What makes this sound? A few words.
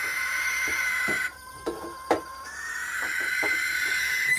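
barn owl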